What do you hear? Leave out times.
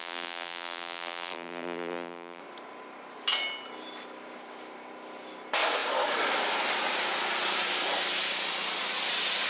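High-pressure washer jet spraying water onto a tiled exterior wall: a loud, steady hiss.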